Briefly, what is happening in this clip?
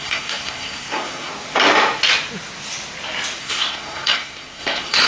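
Hard plastic toy pieces clacking and being set down on a wooden table: a string of irregular knocks and clatters.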